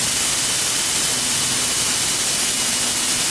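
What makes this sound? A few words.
intercom noise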